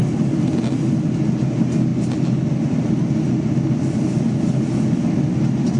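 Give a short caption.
Steady low roar of an airliner's jet engines and airflow, heard inside the passenger cabin in flight.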